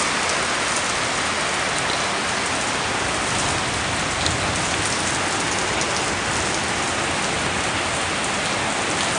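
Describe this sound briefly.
Heavy thunderstorm downpour: rain pouring steadily onto pavement and grass, a dense, even hiss.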